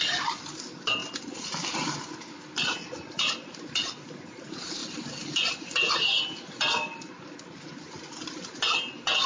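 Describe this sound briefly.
Spatula knocking and scraping against a wok, in irregular clusters, as spinach and onion leeks are stir-fried. Sizzling from the pan swells in between.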